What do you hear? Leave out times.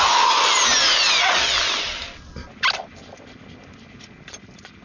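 Corded electric drill boring deep into the edge of a hardwood slab. It runs in several long stretches.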